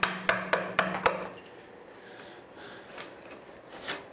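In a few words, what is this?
chisel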